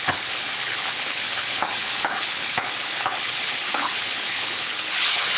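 Thin strips of beef sizzling steadily in sesame oil in a stainless-steel frying pan. About half a dozen sharp taps sound over it: a knife chopping garlic on a plastic cutting board.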